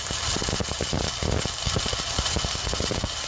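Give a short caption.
Shielded metal arc (stick) welding on a steel pipeline joint.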